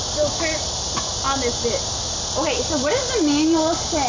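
Steady high chirring of an insect chorus, with quiet women's voices talking and loudest toward the end.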